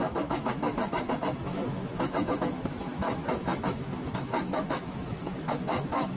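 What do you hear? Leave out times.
Graphite pencil scratching across drawing paper in quick repeated hatching strokes.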